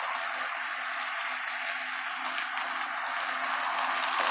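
A Ryobi 40V brushless cordless electric lawn mower with a 20-inch blade runs with a steady whir and hum as it cuts grass and leaves. It gets louder near the end as it comes closer.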